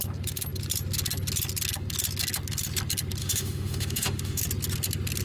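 Car engine idling steadily, with a run of irregular sharp clicks and crunches over it that stop near the end.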